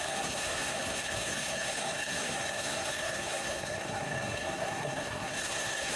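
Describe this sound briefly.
Wood lathe running steadily while a long boring bar hollows the neck of a spinning redwood vase: a steady whine with a hiss of cutting.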